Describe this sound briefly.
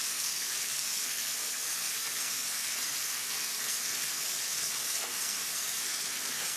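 Chicken and demi-glace sauce sizzling in a hot pan, a steady hiss that does not let up.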